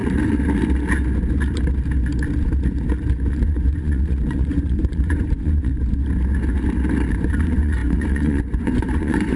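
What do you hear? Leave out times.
Wind buffeting the microphone of a camera on a mountain bike riding fast along a dirt trail, a steady loud rumble mixed with tyre noise, with occasional knocks and rattles from the bike.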